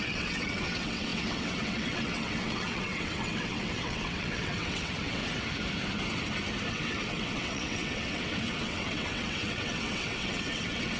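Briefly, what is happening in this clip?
Pakistan Railways express passenger train running past at speed, its coaches' wheels giving a steady noise on the rails.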